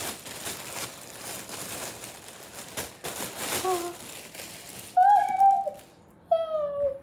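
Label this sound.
wrapping paper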